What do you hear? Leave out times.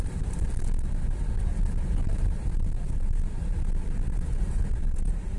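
Car driving at highway speed, heard from inside: a loud, steady low rumble of road and wind noise.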